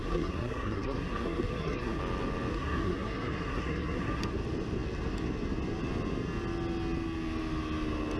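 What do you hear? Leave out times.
Kawasaki Ninja 300's parallel-twin engine running at high revs, heard from an onboard camera under heavy wind buffeting on the microphone.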